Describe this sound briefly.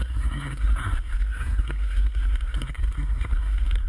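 Mountain bike descending a rough forest trail at speed, heard close up: a loud, steady rumble of wind and trail on the microphone, with frequent knocks and rattles from the bike over stones and roots.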